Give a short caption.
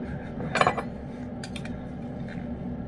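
Lynx point Siamese cat licking and chewing wet chicken pâté from a small can, soft wet clicks over a steady low hum.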